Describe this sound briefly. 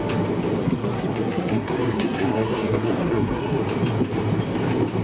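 A passenger train running at speed, seen from an open coach doorway: a steady rumble of wheels on the track.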